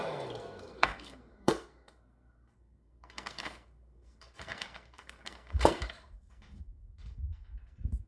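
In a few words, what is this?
popcorn popper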